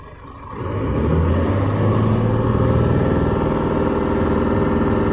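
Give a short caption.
Scania truck diesel engine idling.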